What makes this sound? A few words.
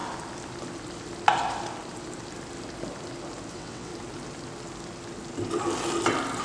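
gravy frying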